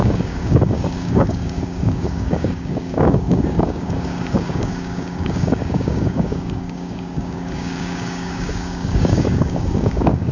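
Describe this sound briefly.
A vehicle engine runs steadily under wind buffeting the microphone, with irregular sharp pops and knocks throughout.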